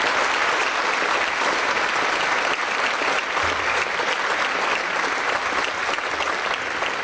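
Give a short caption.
Audience applauding, loud and steady.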